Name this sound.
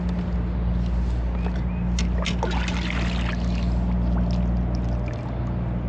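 vehicle engine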